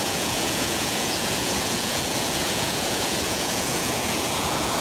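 Shallow river water running over stones, a steady, even rush.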